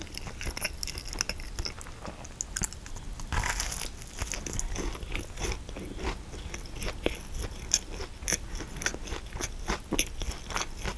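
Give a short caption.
Biting and chewing a kouign-amann pastry: its crisp crust crunches and crackles in many quick, irregular clicks between softer chewing.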